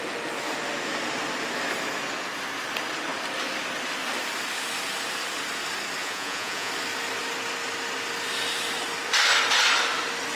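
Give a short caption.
JCB Loadall telehandler's diesel engine running steadily as the machine carries a bundle of hay bales on its grapple.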